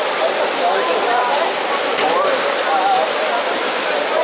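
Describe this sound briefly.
A shallow river rushing over rocks in a steady wash of running water.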